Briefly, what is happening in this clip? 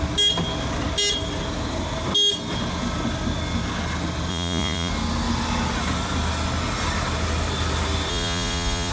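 Stand-up electric reach forklift.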